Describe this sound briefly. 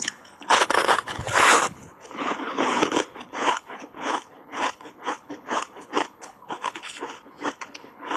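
Matcha-powder-coated block ice being bitten and chewed close to the microphone.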